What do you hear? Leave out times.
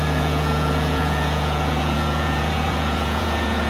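Subcompact tractor engine running steadily under light work, with an even low hum that holds its pitch.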